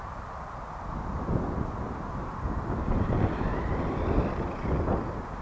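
Wind buffeting the microphone as a low rumble, growing stronger about a third of the way in, with the faint rising whine of a distant small electric RC car motor near the middle.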